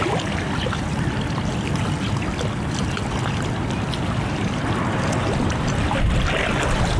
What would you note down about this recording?
seaside, closed harbour area starts here, sounds of harbou in background